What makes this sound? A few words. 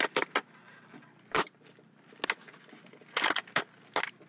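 candy wrapper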